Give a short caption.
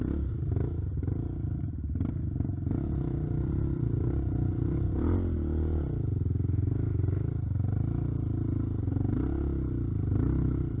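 Single-cylinder four-stroke engine of a Honda Tornado trail bike, bored to 300 cc, running hard under load on a rough climb, its pitch wavering with the throttle, with clatter from the bike over rough ground.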